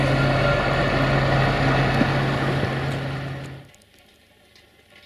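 Diesel train running close by: a steady rumbling noise with a low engine hum. It cuts off sharply about four seconds in, leaving near silence with a few faint ticks.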